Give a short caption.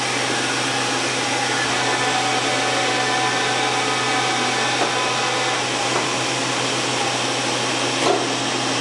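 1995 Fadal 6030HT CNC vertical machining center running with its axes traversing. A steady whirring hiss carries machine whines that change pitch as the table and spindle head move.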